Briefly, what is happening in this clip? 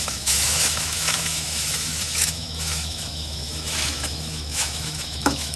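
Wood fire crackling and popping as a board burns.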